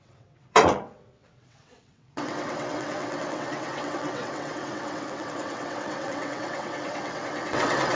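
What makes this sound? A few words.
brushing machine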